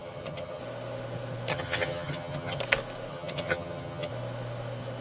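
Scattered, irregular clicks of a computer mouse and keyboard during editing, over a steady low hum.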